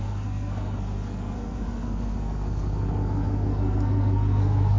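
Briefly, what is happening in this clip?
A vehicle engine idling with a steady low hum.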